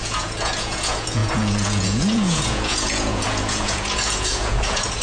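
Metal spoon and fork clinking and scraping against a ceramic plate of stir-fried seafood while eating. About one and a half seconds in there is a short closed-mouth "mmm" hum that rises and falls in pitch.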